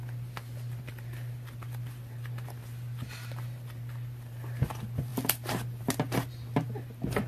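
Purple cloud slime, mixed to a butter-slime texture, being squished, stretched and pressed against a tabletop by hand, with a quick run of sharp clicks and small pops beginning a little past halfway. A steady low hum sits underneath.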